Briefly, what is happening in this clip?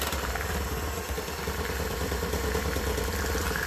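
Electric hand mixer running steadily, its twin beaters whirring through creamed butter, sugar and eggs in a glass bowl, with a few brief clicks along the way.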